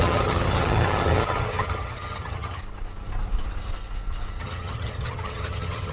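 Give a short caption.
Case IH tractor's diesel engine working steadily under load as it pulls a field cultivator through dry soil.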